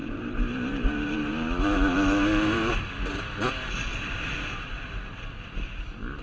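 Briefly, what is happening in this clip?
2017 KTM 250 SX two-stroke motocross bike's engine under hard riding, revving up in rising sweeps and dropping back again and again as the rider opens and closes the throttle and shifts. A few sharp knocks cut through.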